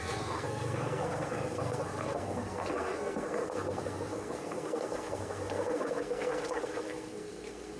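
Water boiling in a stainless steel pot with a slab of pork belly in it, a steady fizzing crackle of small bubbles. A few sharp clicks stand out over it.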